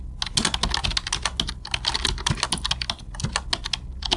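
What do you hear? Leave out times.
Rapid computer keyboard typing.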